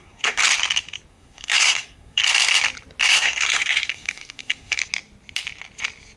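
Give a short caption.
Clicks, taps and rattles of plastic Skittles tubes being handled and set into a metal tin, knocking against its sides. The sharp clicks come irregularly, in clusters.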